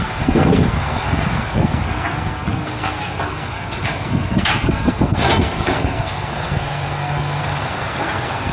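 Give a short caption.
Diesel excavator with a thumb running as it works broken asphalt, its engine a steady drone. Over the drone come sharp knocks and clanks of asphalt and steel.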